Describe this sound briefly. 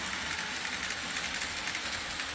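Lionel O-27 model train pulled by Alco diesel locomotives running on three-rail track.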